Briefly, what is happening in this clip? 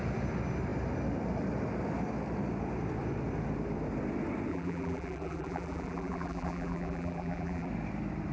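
Heavy diesel truck engine working up a winding road under load, growing louder as it nears.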